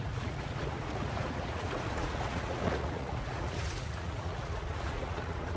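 Wind blowing across the microphone: a steady rushing noise with an uneven, buffeting low rumble.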